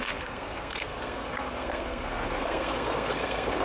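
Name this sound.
traffic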